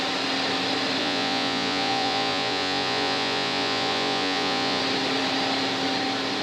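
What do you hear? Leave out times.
Swaraj SX-GR250 plastic granules extrusion line running: a steady motor-and-gearbox drone with a constant hum over a whirring noise.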